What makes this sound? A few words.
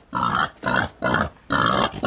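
wild boar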